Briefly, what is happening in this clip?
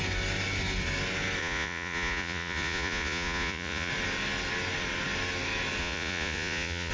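Snowmobile engine running steadily under way at a fairly even speed, its pitch wandering a little.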